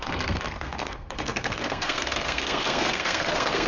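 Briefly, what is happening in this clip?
Long chain of dominoes toppling, a fast run of small clicks as each one strikes the next.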